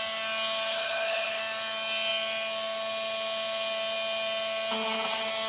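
Handheld electric edge cutter running with a steady high whine after spinning up, used to finish cutting through acrylic along the CNC-milled edge. About five seconds in, the tone changes as a second, lower tone joins.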